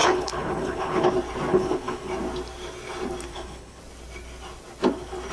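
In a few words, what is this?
pull test rig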